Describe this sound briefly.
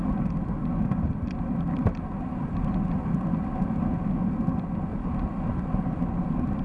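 Steady rumble of wind and road noise on a bicycle-mounted camera's microphone while riding a road bike in a group.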